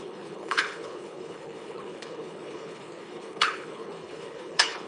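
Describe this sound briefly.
Hard plastic parts of a personal drip coffee filter clicking and clattering against a glass mason jar and the countertop as they are handled and fitted together: irregular knocks and taps over a steady low hum.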